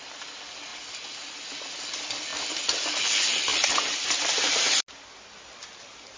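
Mountain bike rolling down a dirt trail toward the microphone: a hiss of tyres on dirt that grows steadily louder as it nears, then cuts off suddenly about four and a half seconds in, leaving a quieter background.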